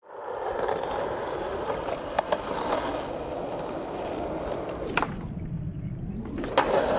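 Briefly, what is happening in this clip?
Skateboard wheels rolling on rough concrete and asphalt, starting after a moment of silence.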